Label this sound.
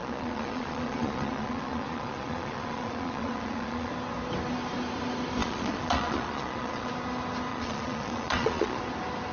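press machine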